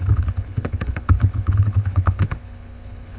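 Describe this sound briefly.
Typing on a computer keyboard.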